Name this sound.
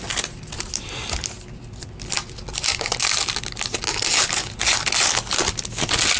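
card pack wrapper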